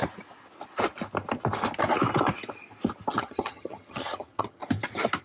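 Seat bolts being fitted and threaded by hand into a pickup's seat mounting bracket: a run of irregular small metal clicks, taps and scrapes.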